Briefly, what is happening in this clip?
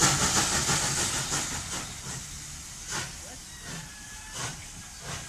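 Ol49 steam locomotive starting a train: a loud hiss of escaping steam.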